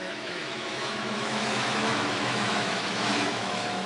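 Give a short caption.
A pack of dirt-track hobby stock race cars accelerating past on a restart.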